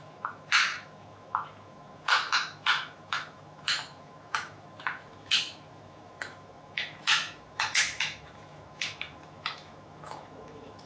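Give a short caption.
Irregular sharp clicks and crinkles of thin aluminium tubing being handled and worked by hand, coming in scattered clusters.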